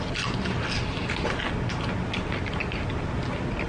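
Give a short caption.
Close-miked chewing of a crispy battered onion ring.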